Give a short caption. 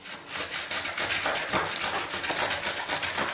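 Bow drill in use: a pine spindle, spun back and forth by a shoelace bow, grinding into a pine fireboard with a fast rasping friction sound. It comes in several bouts with short pauses.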